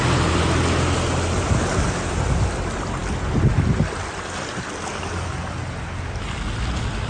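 Steady rushing of water, with wind rumbling on the microphone underneath and a brief louder burst about three and a half seconds in.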